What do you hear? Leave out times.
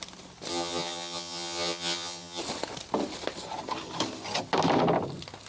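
Drawknife shaving a thin cedar sheathing strip on a wooden shaving horse.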